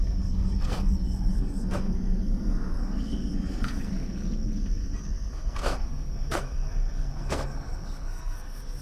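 Steady high cricket chirring over a low rumble, broken by about seven sharp blows at uneven intervals from a shovel being struck down again and again.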